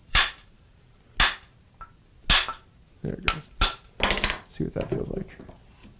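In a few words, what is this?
hammer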